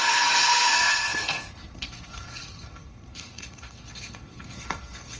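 Cordless circular saw cutting a clear plastic sheet: a loud, steady whine that cuts off about one and a half seconds in. After that only a few faint clicks are heard.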